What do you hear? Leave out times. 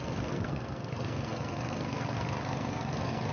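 Small river boat's motor running steadily at cruising speed, an even low drone.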